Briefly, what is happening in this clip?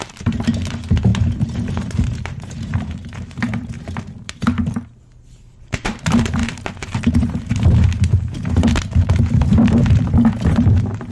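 Fresh NEXO gym chalk blocks being crushed and crumbled by hand: dense crunching and crackling as the blocks break and the powder is squeezed between the fingers.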